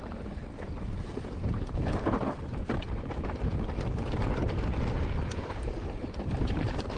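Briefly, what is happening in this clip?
Wind buffeting the microphone of a camera riding on a downhill mountain bike, over the steady rumble of tyres on a rough trail and the rattle and clatter of the bike over bumps.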